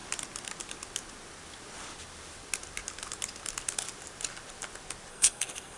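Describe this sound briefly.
Laptop keyboard keys clicking irregularly under typing fingers.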